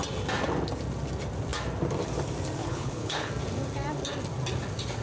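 Bột chiên (rice-flour cake) frying in oil in a pan: steady sizzling, with a metal spatula scraping and stirring a few times.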